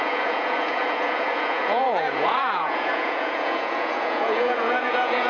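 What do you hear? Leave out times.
Several model diesel locomotives running together on a layout, making a steady mechanical running drone with humming tones, and people's voices murmuring over it.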